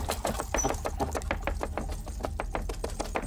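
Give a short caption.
A chef's knife rapidly chopping carrots on a cutting board.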